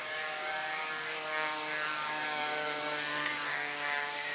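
Motor of an RC model airplane whining in flight, its pitch shifting up and down as it manoeuvres.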